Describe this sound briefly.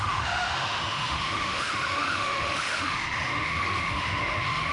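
Nissan Silvia S13's turbocharged SR20 four-cylinder engine revving hard with continuous tyre squeal as the car drifts in a figure eight, heard from inside the cabin.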